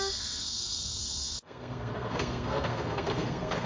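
A steady, high insect chorus buzzing. It cuts off suddenly about one and a half seconds in and is replaced by a steady rumbling noise with scattered faint clicks and rattles.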